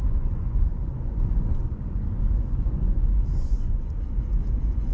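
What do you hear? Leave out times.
Car driving on city roads, heard from inside the car: a steady low rumble of engine and tyre noise, with a few faint clicks.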